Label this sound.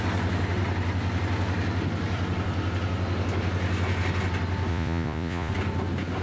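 freight train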